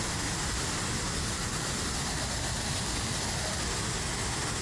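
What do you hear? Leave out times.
Steady rushing of a large waterfall plunging into its pool, an even, unbroken noise.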